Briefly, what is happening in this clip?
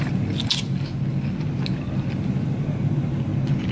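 Someone chewing a mouthful of sugar-coated Korean cheese dog with stretchy mozzarella.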